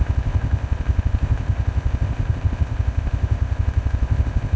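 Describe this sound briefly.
Quad bike (ATV) engine running steadily as it is ridden, with a fast even low pulsing.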